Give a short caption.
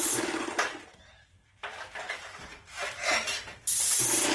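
Airless paint sprayer spraying paint onto a board ceiling: a loud, steady hiss from the spray tip over a steady pump hum, in long passes. It cuts off briefly several times as the trigger is let go.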